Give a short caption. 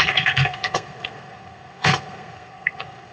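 Computer keyboard being typed on.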